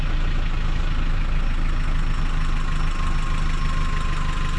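Safari vehicle's engine idling steadily.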